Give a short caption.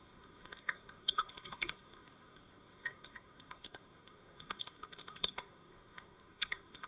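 Computer keyboard being typed on, faint keystrokes coming in irregular short runs with pauses between.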